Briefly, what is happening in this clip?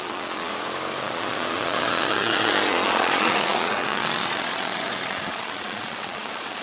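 Twin turboprop engines and six-bladed propellers of an ATR 72 airliner running, over a steady rushing noise.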